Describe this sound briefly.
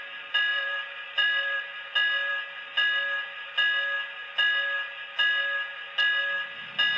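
Lionel LionChief Hogwarts Express O-gauge steam locomotive's onboard sound system.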